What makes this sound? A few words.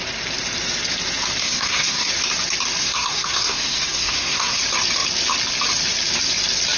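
frying food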